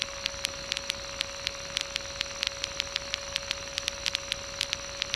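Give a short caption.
Crackling static over a steady hiss and a steady mid-pitched whine on a light aircraft's intercom audio, with dozens of irregular sharp clicks.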